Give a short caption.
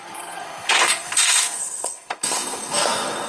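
A few knocks, clatters and rustles as someone goes out through a cabin door.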